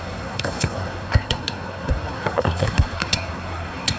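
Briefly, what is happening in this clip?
Handling noise of a phone being moved and set in place: scattered light clicks and taps.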